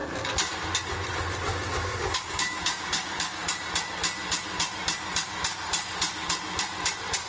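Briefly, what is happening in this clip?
A forging press running with a steady hum as it squeezes a red-hot steel axe blank.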